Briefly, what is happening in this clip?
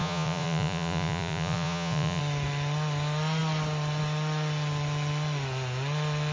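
Farmertec G660 92cc two-stroke chainsaw mounted on a chainsaw mill: idling.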